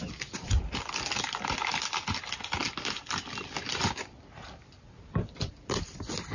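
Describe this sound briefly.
Thin plastic crinkling and rustling as a trading card is handled in its plastic.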